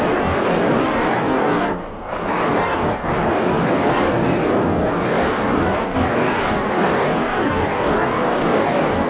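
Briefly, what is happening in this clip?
Wind rushing over the microphone of a skier's head-worn camera during a downhill run: a loud, constant roar of buffeting.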